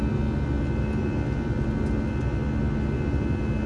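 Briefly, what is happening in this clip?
Airbus A320-214's CFM56 jet engines running steadily, heard inside the passenger cabin: a loud, even rumble with several steady whining tones above it.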